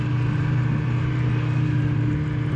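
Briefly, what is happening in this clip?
Snowmobile engine running steadily at travelling speed.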